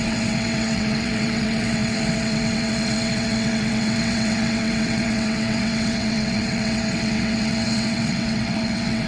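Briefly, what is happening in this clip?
Loud, steady whine and rush of F-5 fighter jets' turbojet engines running on the ground.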